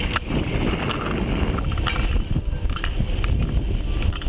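Wind buffeting the microphone over a small steam tank locomotive moving slowly along the yard tracks, with a few sharp clanks scattered through.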